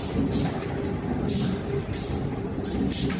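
Charcoal briquette rod extruding machines running: a steady machine hum with a held tone, over which short hisses come repeatedly at an uneven pace.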